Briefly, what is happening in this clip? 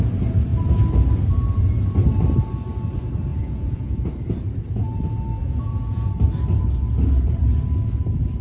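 Container freight train of flat wagons running through at speed: a loud, steady rumble of wheels on rail, broken by short high squeals from the wheels.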